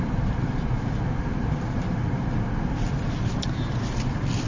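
Steady low room hum, with brief soft rustles of cloth being handled in the last couple of seconds.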